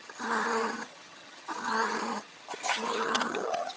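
Female calico cat in heat calling, three drawn-out calls in a row with short pauses between, the last the longest: the mating call of a queen in estrus.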